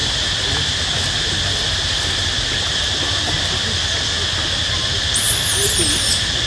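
Steady drone of insects, with a short burst of high, wavering chirps about five and a half seconds in.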